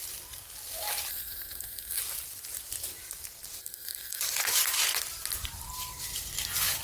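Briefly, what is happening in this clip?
Dry leaf litter crackling and rustling as a baby monkey moves through it.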